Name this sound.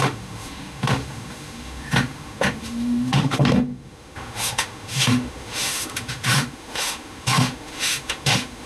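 books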